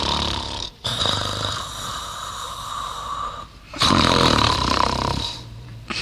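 A person snoring in slow breaths, the loudest snore coming about three and a half seconds in.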